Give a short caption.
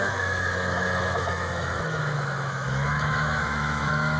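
Snowmobile engine running.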